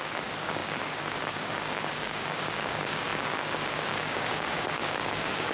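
Steady hiss with scattered crackles and clicks: the surface noise of an old 1950s film soundtrack, with no other clear sound.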